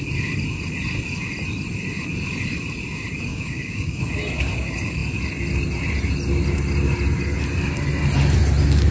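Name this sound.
insect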